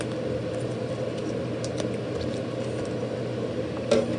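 Steady background hum with a few faint ticks. About four seconds in, a short clatter of clicks as a rigid plastic card holder is handled and set down on its stand.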